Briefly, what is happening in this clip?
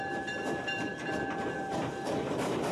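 Narrow gauge Porter steam locomotive No. 58 approaching and passing close by. Its chuffing exhaust grows steadily louder and quicker.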